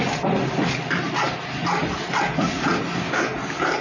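Fabric scissors cutting through cloth on a table, one crisp snip roughly every half second.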